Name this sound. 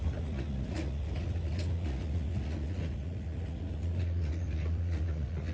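excavator engine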